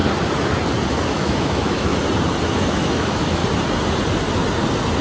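River rushing over rapids in a rocky gorge: a steady, even hiss of white water.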